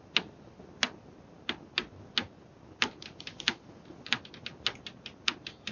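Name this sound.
wooden knocks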